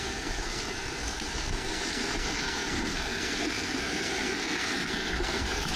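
Shallow river running over rocks, with splashing as a mountain bike is walked through the water and wind rumbling on the microphone.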